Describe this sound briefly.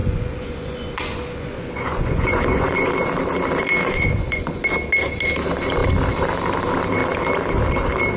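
Porcelain pestle stirring and grinding wet magnesium carbonate powder in a porcelain mortar: a steady scraping with ringing clinks, broken by sharp knocks of the pestle on the bowl.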